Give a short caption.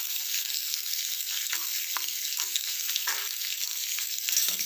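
Sliced onions sizzling as they fry in hot oil in an aluminium kadhai, with a metal spoon scraping and clinking against the pan as they are stirred.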